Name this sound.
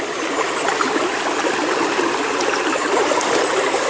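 stream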